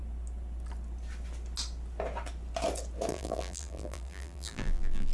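Chopsticks scooping sticky salted octopus (nakji-jeot) from a glass jar, with small clicks and soft wet squishing sounds. Near the end there is a loud low thump.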